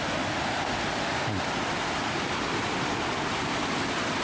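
Creek water rushing over rocks, a steady hiss of white water, with one short low falling sound about one and a half seconds in.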